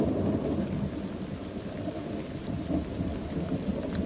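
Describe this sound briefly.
Rain falling softly.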